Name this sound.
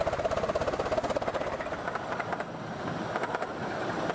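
steam train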